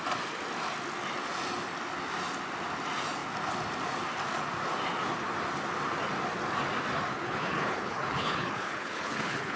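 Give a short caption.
Steady rolling roar of wheels on asphalt.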